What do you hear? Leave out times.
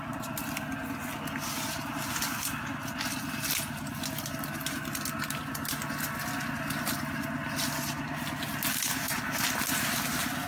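Twigs and dry leaves crackling and snapping as someone pushes through forest undergrowth, over a steady low hum.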